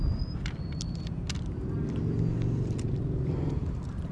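A motor engine running steadily, its hum firming up about two seconds in, with a few sharp clicks in the first second and a half.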